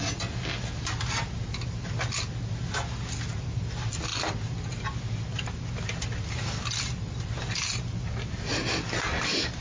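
Loose broken plastic pieces rattling inside an opened Sony PlayStation 1 as the unit is tilted and shaken, heard as irregular light clicks with a few louder clatters. The pieces sit in the console's controller connectors.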